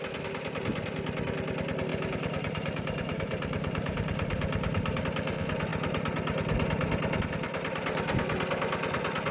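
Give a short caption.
Kubota RT140 walk-behind tractor's single-cylinder diesel engine running steadily as it works a rice paddy on steel cage wheels.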